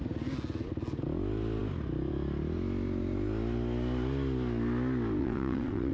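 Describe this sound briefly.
A 2022 Gas Gas EX250F's single-cylinder four-stroke engine being ridden hard, its pitch rising and falling over and over as the throttle is worked.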